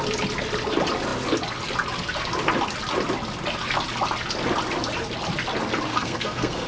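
Steady running and splashing water.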